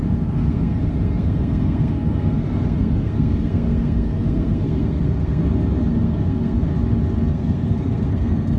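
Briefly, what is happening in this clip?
Boeing 737-800's CFM56-7B turbofans at takeoff thrust, heard from the cabin beside the wing: a loud, steady rumble with the buzzsaw drone of the fans' many steady tones, as the jet runs down the runway and lifts off.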